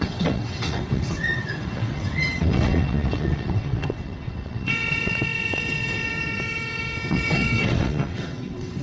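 A bus door warning tone sounds steadily for about three seconds, high-pitched and slowly fading, as the sliding doors close, and ends with thuds from the doors shutting. A single loud knock comes a couple of seconds earlier, over the low hum of the bus.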